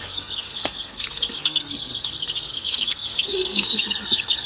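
A crowd of baby chicks peeping continuously: many overlapping short, high-pitched cheeps.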